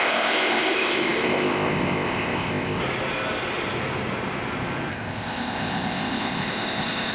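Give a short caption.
Alstom Citadis C-class trams.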